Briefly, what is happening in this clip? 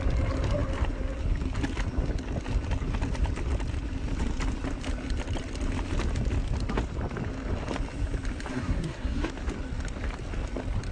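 Wind buffeting the microphone of a mountain biker riding a rocky dirt trail, with the clatter and knocks of the bike and its tyres over rock throughout.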